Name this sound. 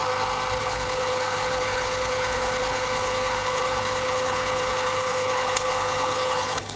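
photo scanner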